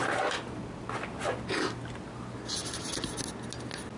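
Someone rummaging through a pile of clutter for a small tool: scattered rustling, then a few sharp light clicks of small hard objects near the end.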